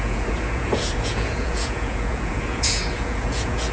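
Paintbrush loaded with dark green gouache working on paper: a few short, soft brush strokes, the clearest about three seconds in, over a steady low background hum.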